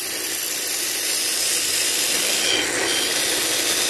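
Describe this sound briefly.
Wood lathe running with a rag pressed against the spinning cherry-wood piece, rubbing in friction polish: a steady hum with a rubbing sound.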